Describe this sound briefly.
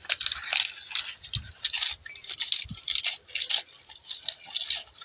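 A man biting and chewing a fresh banana leaf.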